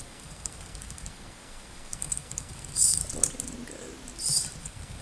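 Computer keyboard typing in two quick runs of keystrokes with a short pause between them, as a short phrase is typed. Two brief hissy bursts stand out as the loudest sounds, one about two and a half seconds in and one a second and a half later.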